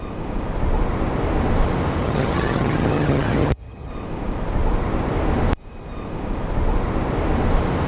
Cabo Branco, Spring (October), Sunday morning. Recorded from my varando at ca 50 m. from Avenida Cabo Branco and seaside.
João Pessoa - Paraíba, Brazil, 28 October 2012, 07:00